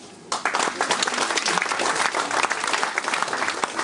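Audience applauding, many hands clapping, starting suddenly about half a second in after a brief hush.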